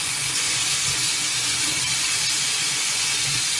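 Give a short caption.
Tap running hard into a stainless steel sink, the water spraying through a mesh tea-infuser ball of seed held under it for a vigorous rinse.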